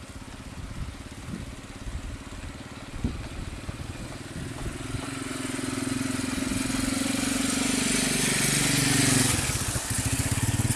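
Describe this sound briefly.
Hino dump truck's diesel engine pulling up a dirt track, getting steadily louder as it nears.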